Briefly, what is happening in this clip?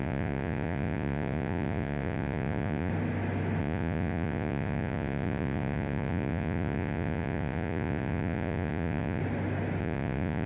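Engine of the machine holding the concrete window on its orange boom, running as a steady low drone.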